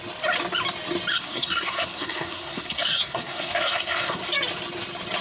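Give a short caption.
Fast-forwarded audio: voices sped up into short, high, squeaky chatter, with the rustle and knocks of a cardboard box being opened and its contents lifted out.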